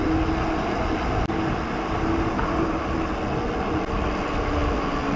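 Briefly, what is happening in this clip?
Road traffic: a passing car engine hums steadily.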